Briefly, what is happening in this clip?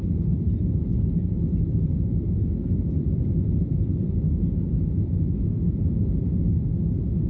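Steady airliner cabin noise: an even, loud low rumble of jet engines and airflow heard from inside the passenger cabin.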